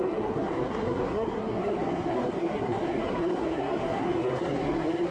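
Toei Mita Line 6300-series subway train approaching along the tunnel into the station: a steady rumble with a held tone running through it.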